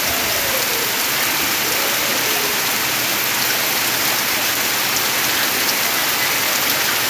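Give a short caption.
Heavy rain falling steadily, a dense even hiss of drops on trees and foliage.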